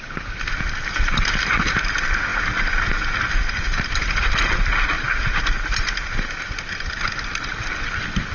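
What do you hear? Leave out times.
Mountain bike ridden along a bumpy dirt singletrack: a continuous low rumble from the tyres and mount, with frequent short rattles and knocks from the frame and drivetrain over bumps, and a steady higher hiss.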